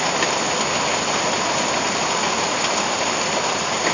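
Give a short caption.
Steady rain falling on the broad leaves and undergrowth of a tropical garden, an even, unbroken hiss.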